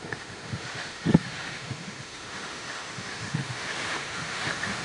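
Steady hiss of skis sliding over snow, mixed with wind on the microphone. A brief knock comes about a second in.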